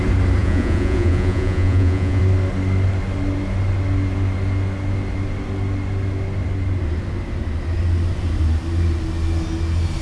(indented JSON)
{
  "title": "near Piazza Cornelia Romana, Triest, Italien - 4pm churchbells, ambience",
  "date": "2013-09-07 16:00:00",
  "description": "4pm churchbells of Chiesa Beata Vergine del Soccorso, heard on the steps of a narrow street.\n(SD702, DPA4060)",
  "latitude": "45.65",
  "longitude": "13.77",
  "altitude": "24",
  "timezone": "Europe/Rome"
}